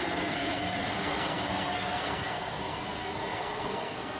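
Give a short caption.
London Northwestern Railway electric multiple unit running past at speed.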